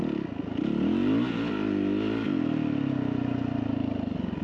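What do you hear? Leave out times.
Yamaha WR450F dirt bike's single-cylinder four-stroke engine being ridden over rough, rocky ground.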